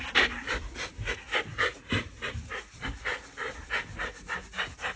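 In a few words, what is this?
dog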